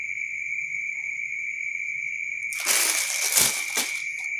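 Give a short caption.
Crickets chirring steadily in the background.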